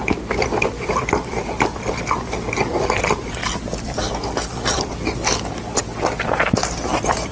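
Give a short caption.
Close-miked eating of dumplings: bites into the dumpling skins and steady wet chewing, a dense run of sharp clicks and squelches, over a faint steady low hum.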